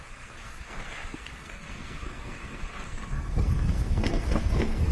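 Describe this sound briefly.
Specialized Kenevo mountain bike descending a rough dirt singletrack: tyres rumbling over dirt and roots while the bike rattles and clatters.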